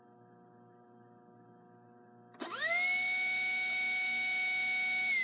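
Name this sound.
electric motor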